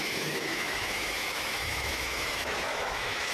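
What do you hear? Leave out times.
High-pressure water from a self-serve car wash wand blasting a transmission case.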